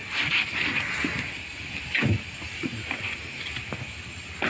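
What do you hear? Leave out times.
Open wood fire burning under bamboo tubes of rice and chicken.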